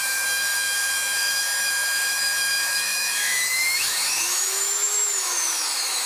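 Repaired Dremel 3000 rotary tool's brushed motor running with a high, steady whine at low speed. About three and a half seconds in, its pitch rises sharply as the tool speeds up, holds, then drops partway back near the end.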